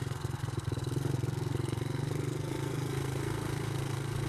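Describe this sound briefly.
Yamaha Moto 4 quad's single-cylinder four-stroke engine running under the rider, heard close up.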